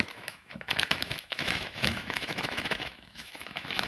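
Crinkling plastic bag of cable ties being handled, with irregular small clicks and knocks as a cable tie is pulled out and fitted.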